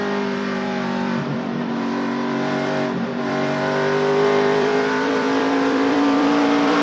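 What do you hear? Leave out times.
NASCAR Camping World Truck Series race truck's V8 engine at race speed, heard from onboard.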